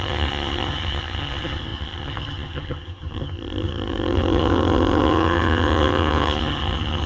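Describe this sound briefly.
Dirt bike engine ridden hard on a trail, revving up and down again and again through the gears, with low thumps and rumble from the bumps.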